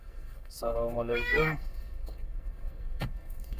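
A man's voice with a drawn-out rising and falling intonation about half a second in, over the steady low hum of a car cabin, with a single sharp click near the end.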